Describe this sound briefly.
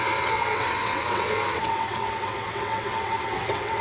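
KitchenAid stand mixer running steadily with its dough hook kneading bread-type dough: an even motor whine over a low hum.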